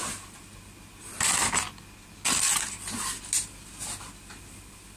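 Packing material being handled: three brief rustles, about one and a half, two and a half and three and a half seconds in, the middle one loudest, with quiet between them.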